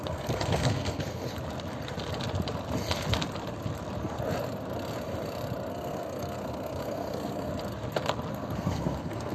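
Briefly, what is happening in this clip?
Steady engine and road noise of a moving vehicle, with a few light knocks along the way.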